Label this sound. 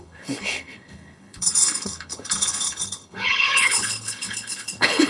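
cat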